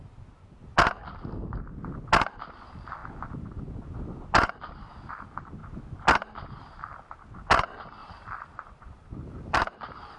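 Six suppressed shots from an LWRCI Razorback II rifle in 6.8 with a Bowers Group Vers 30T suppressor, fired one after another at an uneven pace about one and a half to two seconds apart.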